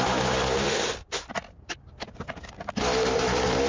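Cordless power ratchet spinning out the 15 mm bolts of a strut's upper mount, in two runs of just over a second each, the second starting about three seconds in.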